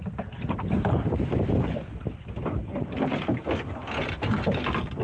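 Wind buffeting the microphone and water sloshing against a small open boat, with irregular knocks and rumble from the boat and from the handheld camera. There is no steady engine note.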